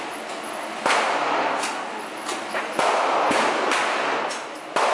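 Gunshots in an indoor shooting range: three loud shots about two seconds apart, each echoing off the hall, with a few fainter cracks between them.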